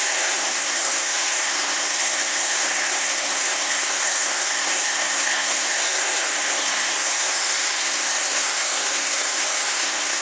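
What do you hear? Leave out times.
Wood-Mizer LT40 bandsaw mill's engine running while the band blade saws through a cottonwood log.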